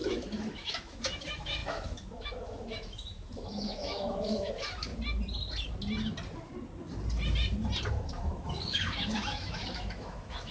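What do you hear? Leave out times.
A flock of zebra finches calling.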